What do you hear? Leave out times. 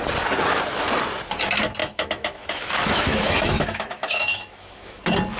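A new metal exhaust backbox being worked into place under a Vauxhall Corsa, clinking and scraping against the car's underside.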